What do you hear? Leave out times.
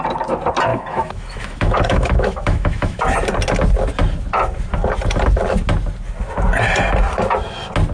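Socket ratchet clicking in repeated strokes as a new anode rod is screwed into the top of a hot water tank and tightened down.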